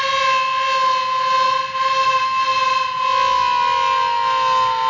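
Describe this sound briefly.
Air-raid siren sounding one loud steady tone.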